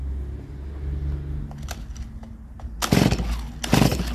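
Stihl MS170 two-stroke chainsaw being pull-started cold on full choke after years of storage: two quick rasping pulls of the recoil starter cord about three seconds in, the engine turning over without catching.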